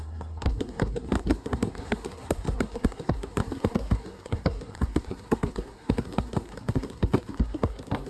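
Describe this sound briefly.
Fireworks crackling and popping.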